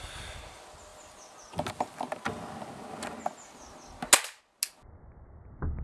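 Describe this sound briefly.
Glock 17 CO2 blowback pellet pistol firing single shots: a string of sharp pops at uneven spacing, some in quick pairs.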